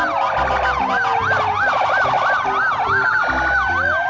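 Several police car sirens sounding together: a fast yelp rising and falling about three times a second over slower wails. It cuts off suddenly near the end.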